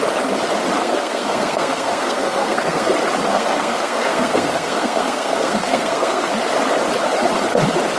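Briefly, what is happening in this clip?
Stream water flowing steadily, with occasional small splashes.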